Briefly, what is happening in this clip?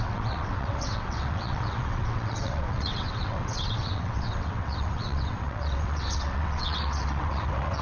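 Many small birds chirping, short high chirps crowding and overlapping one another, over a steady low rumble.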